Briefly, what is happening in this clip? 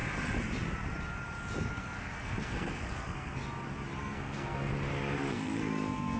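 Road traffic of motorcycles and cars: a steady low rumble of engines and tyres.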